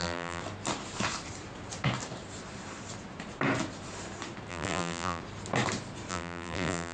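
Tarot cards being handled and dealt onto a table: a brief papery rustle from the deck at the start, then a string of soft, irregular taps and slides as cards are laid down one after another.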